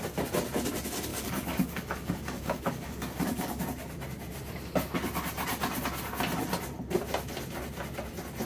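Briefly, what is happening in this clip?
Bristle brush buffing the leather uppers of a horsehide boot with rapid back-and-forth strokes.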